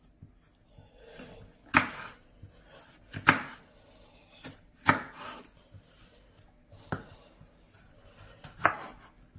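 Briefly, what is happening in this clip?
Kitchen knife slicing a yellow bell pepper on a wooden cutting board.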